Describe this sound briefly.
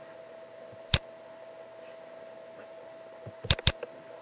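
Computer mouse clicking.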